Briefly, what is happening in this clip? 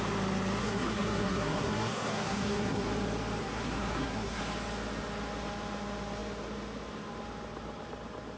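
Diesel engine of heavy earthmoving machinery running steadily under load.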